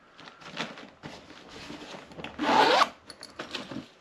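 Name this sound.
zipper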